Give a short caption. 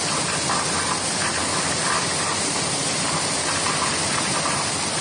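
Torrential rain falling in a loud, steady hiss, driven by strong wind.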